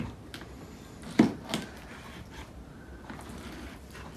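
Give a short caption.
Kitchen knife cutting through a raw eel fillet against a cutting board: a few soft scrapes and short knocks of the blade on the board.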